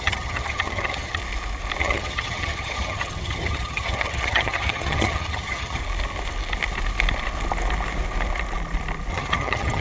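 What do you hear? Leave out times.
Tyres rolling steadily over a gravel dirt track, with a constant crackle of small stones under them and a low rumble of wind on the microphone.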